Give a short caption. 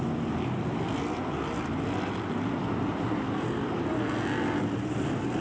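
Several BriSCA F1 stock cars' V8 engines racing together on a shale oval, a dense blend of engine notes rising and falling as the cars accelerate and lift off round the bends.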